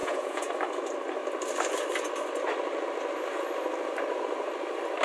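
JCB backhoe loader at work, its engine running steadily, with a sharp knock just after the start and another near the end as the bucket dumps and digs.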